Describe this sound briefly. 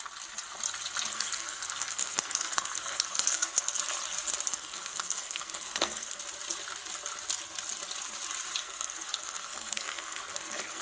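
Bread samosas deep-frying in oil on a medium flame: a steady bubbling sizzle with fine crackling.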